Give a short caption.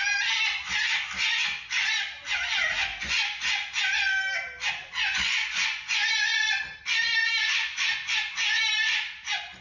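A white fox gekkering at a red fox in a squabble.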